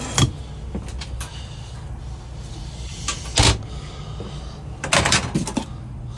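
Handling noises in a motorhome galley, over a steady low hum: a sharp knock about halfway through, then a quick cluster of clicks and knocks as the convection microwave's door is pulled open.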